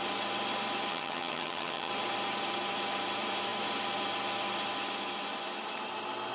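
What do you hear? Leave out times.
Metal lathe running steadily with its chuck spinning a pulley, a steady mechanical hum with a whine of several fixed tones.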